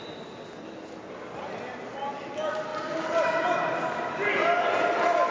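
Several people shouting indistinctly in a large echoing hall, starting about halfway through and growing louder toward the end.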